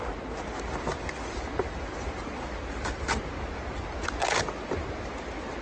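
Small clicks, crackles and scratches of hands working kindling inside the firebox of a steel wood stove, with one louder scraping crackle about four and a half seconds in.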